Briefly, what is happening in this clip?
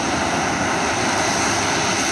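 Several fighter jets' engines running on the runway.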